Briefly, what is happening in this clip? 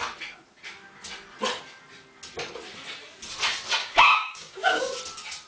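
Small Maltese dog barking and yelping in quick succession.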